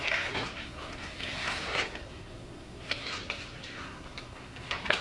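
Paper and cardboard rustling as a recipe booklet and printed leaflets are handled and pulled from a cardboard box, with small clicks and one sharp tap about five seconds in.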